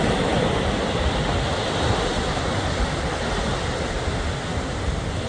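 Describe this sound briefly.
Steady seaside roar of surf and wind buffeting the phone's microphone: an even, rumbling noise with no distinct tones or sudden sounds.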